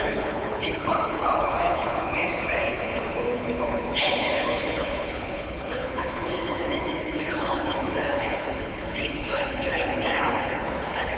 Paddington train station ambience
Ambient noise from Paddington train station, London. Featuring safety announcement, mask mandate announcement and train announcement. Recorded on iPhone 8. Edited with Audacity and ProTools
crowd, station, paddington, London, ambience, announcement, train, field-recording